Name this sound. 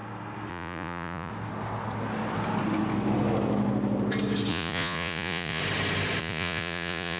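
pump engine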